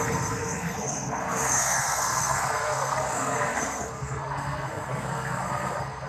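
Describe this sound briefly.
Toyota Hilux pickup's engine running under load as it crawls through deep mud, with the wheels churning in the mud.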